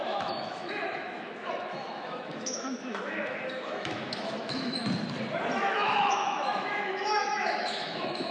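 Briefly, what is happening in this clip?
Voices calling out in an echoing gymnasium, with a basketball bouncing on the hardwood floor and scattered sharp knocks.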